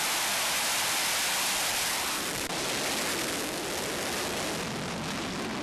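F/A-18 Super Hornet jet engines at full power during a catapult launch from a carrier deck: a loud, steady rushing roar whose highest part thins out over the last couple of seconds as the jet leaves the deck, then cuts off abruptly.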